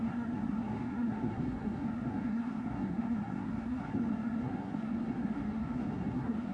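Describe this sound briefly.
Fireworks bursts on a television broadcast, heard through the TV's speaker.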